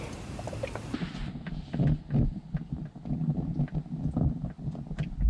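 Wind gusting across the camera microphone, a low rumble that surges and drops in uneven bursts, with a few faint clicks.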